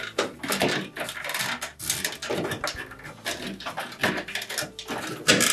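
Cloth sleeve rubbing and rustling right against the microphone, with irregular plastic clicks and knocks as a refrigerator's water filter cover is flexed and fitted onto its filter head housing.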